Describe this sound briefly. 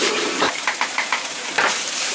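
Food sizzling in a hot wok while a metal ladle stirs and tosses it, scraping and clacking against the pan many times. The sizzle swells and eases as the food is moved around.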